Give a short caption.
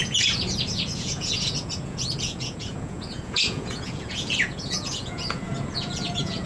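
Pet African lovebirds chirping: short, sharp, high calls at irregular intervals.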